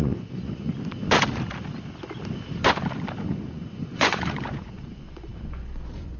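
Three revolver shots about a second and a half apart, each a sharp crack, the last one the loudest.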